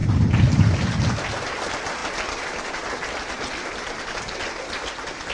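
A lecture-hall audience applauding, setting in sharply just after the start and carrying on steadily.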